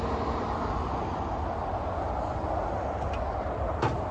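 A steady outdoor rush with wind rumbling on the microphone, broken by one sharp click about four seconds in.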